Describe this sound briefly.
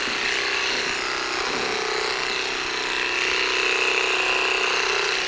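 Electric pet clippers buzzing steadily as they trim a small dog's coat.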